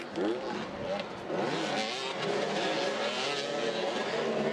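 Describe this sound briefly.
Several motoball motorcycle engines revving and accelerating on a dirt track, their pitch rising and falling again and again as the riders chase the ball.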